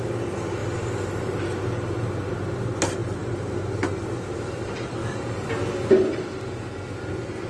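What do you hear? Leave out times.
A steady low mechanical hum, with a few sharp knocks and clicks.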